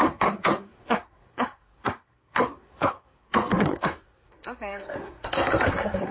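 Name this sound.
bucket drum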